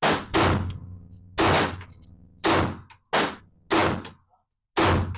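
Handgun fired seven times at an uneven pace, each shot a sharp crack with a short echo off the walls of an indoor range lane.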